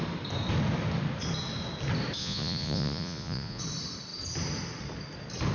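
Basketball game on a hardwood court: sneakers squeaking in short high squeals and a basketball bouncing on the floor.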